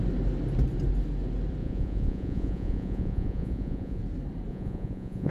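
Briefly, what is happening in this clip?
Road noise heard from inside a car driving on a wet road in the rain.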